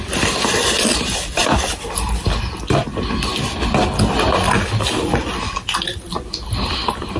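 Two people chewing food with their mouths close to the microphone: faint, irregular wet smacks and clicks, a few sharper ones spread through.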